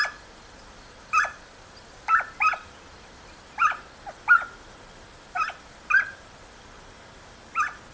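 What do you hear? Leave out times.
Segugio italiano hounds giving tongue while trailing scent: many short, high-pitched yelping barks in quick runs, with brief pauses between the runs.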